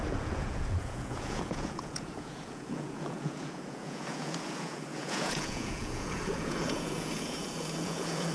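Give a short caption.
Sea water washing against the shore with wind buffeting the microphone.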